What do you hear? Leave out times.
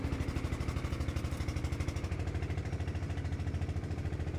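An engine running steadily, its note drifting slightly up and down.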